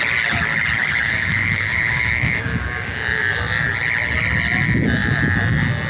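Noisemaker of a flying kite, a hummer, buzzing steadily in the wind with a high, wavering drone.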